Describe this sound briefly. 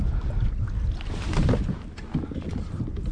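Water splashing around a hooked redfish as it is grabbed by hand beside a kayak and lifted aboard, with a few knocks from the handling and a steady low rumble underneath.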